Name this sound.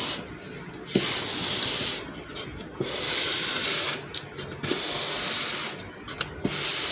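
wooden box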